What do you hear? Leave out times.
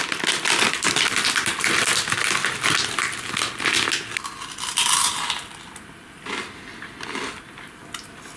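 Plastic snack packaging crinkling and being torn open, with scattered crackles.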